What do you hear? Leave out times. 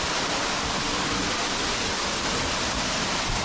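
Waterfall and creek rushing, a loud steady roar of falling water, with a few dull thumps along the way.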